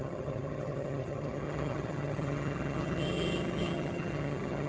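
Motorcycle engine running while riding, heard close up from the rider's own bike, getting a little louder about two seconds in. Two short high beeps sound about three seconds in.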